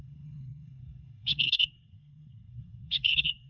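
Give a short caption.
Sooty-headed bulbul (kutilang) calling persistently.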